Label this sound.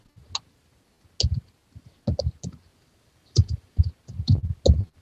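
clicks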